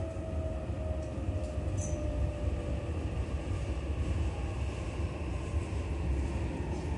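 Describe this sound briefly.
Cabin running sound of a JR East E233-3000 series electric train braking into a station: the motor and inverter whine slides steadily down in pitch as the train slows, over a constant rumble of wheels on rail.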